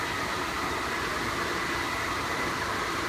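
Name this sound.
vacuum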